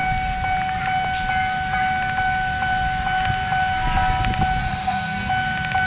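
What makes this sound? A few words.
crossing bell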